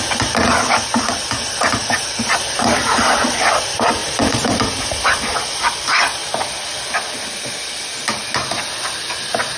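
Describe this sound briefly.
Wooden spoon stirring and scraping cornmeal toasting in butter in a nonstick frying pan, with irregular knocks of the spoon against the pan.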